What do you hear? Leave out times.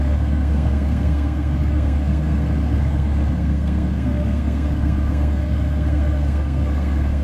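Hamm 3410 padfoot roller's diesel engine running steadily at an even pitch as the roller creeps down the truck's tilted loading bed.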